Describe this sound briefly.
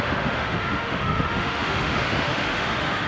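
Airflow rushing over the onboard camera of a Bixler 3 foam RC plane gliding in to land with the throttle at minimum. A steady whine drifts slowly up and down in pitch underneath the rush.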